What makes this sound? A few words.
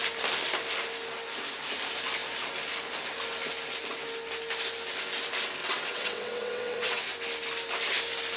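vacuum cleaner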